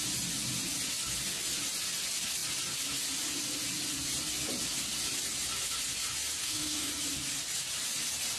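Pressure cooker on a gas burner hissing steam from its weight valve: a steady high hiss that pulses several times a second, the sign that the cooker is up to pressure.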